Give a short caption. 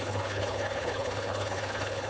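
Cine film projector running: a steady mechanical whirr and rapid clatter with a constant low hum beneath it.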